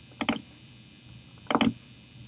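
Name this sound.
computer mouse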